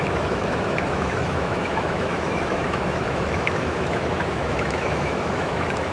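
Steady running water, an even hiss with a few faint ticks.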